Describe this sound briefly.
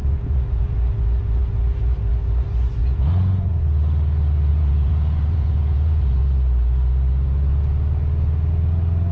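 Supercharged 6.2-litre LT4 V8 of a modified 2016 Corvette Z06 heard from inside the cabin while driving slowly: a loud, choppy low rumble.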